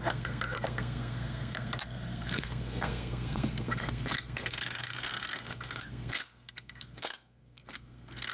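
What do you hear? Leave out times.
Zenit 35mm SLR being cocked and test-fired by hand, with its bottom plate off: a run of sharp mechanical clicks and ratcheting from the wind-on and the cloth focal-plane shutter. The firing checks whether a newly re-tensioned shutter curtain now runs at the right speed.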